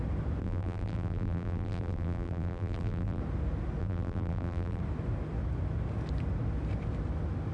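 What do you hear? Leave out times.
Steady whoosh and low hum of a biological safety cabinet's blower and airflow, with a few faint clicks.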